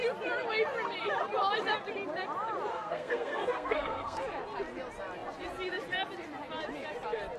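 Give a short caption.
Several young voices chattering at once, overlapping too much to make out words, with bursts of laughter.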